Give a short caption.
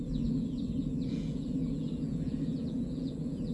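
Birds chirping.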